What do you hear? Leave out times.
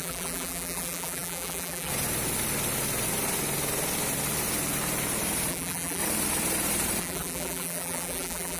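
Airbus H125 (AS350 Écureuil) helicopter hovering close overhead during long-line work. Its rotor blades make a steady fast beat under the single turboshaft's constant high whine.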